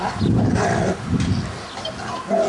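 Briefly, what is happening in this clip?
A Rottweiler and a Staffordshire bull terrier growling at each other in rough play.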